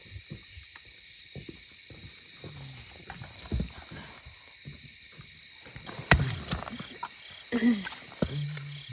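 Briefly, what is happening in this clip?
Crickets chirping steadily.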